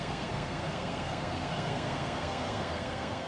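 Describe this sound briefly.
Diesel multiple-unit passenger train pulling into a station platform.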